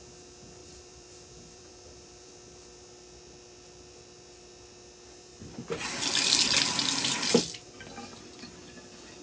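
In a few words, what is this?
water tap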